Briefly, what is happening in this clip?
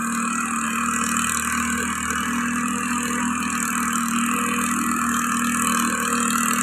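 Small two-stroke engine of a backpack mist blower running steadily while it blows granular fertilizer out through its tube. It grows gradually louder as the blower comes closer.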